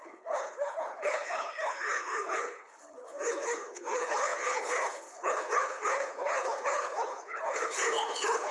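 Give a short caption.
Many dogs barking at once: a dense, continuous chorus of overlapping barks.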